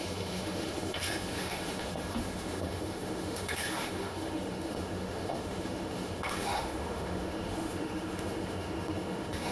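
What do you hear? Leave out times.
A spatula stirs and scrapes thick chickpea curry in a pan over a steady sizzle. Sharp clicks and scrapes ring out where the spatula knocks the pan.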